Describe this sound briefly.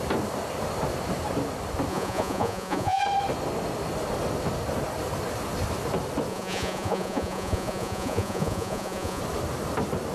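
Narrow-gauge steam train's carriages running along the track, a steady rumble and clatter of wheels on the rails heard from aboard an open carriage.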